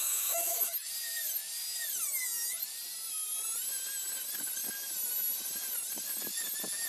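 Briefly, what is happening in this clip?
A Dremel rotary tool's cutoff wheel cutting through a W2 steel bar, its high whine wavering up and down as it loads.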